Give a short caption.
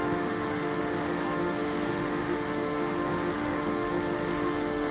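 Hermle B300 CNC machining centre milling a metal block under flood coolant, its spindle and cutter running steadily with a hum of several steady tones over a noisy wash of cutting and coolant spray.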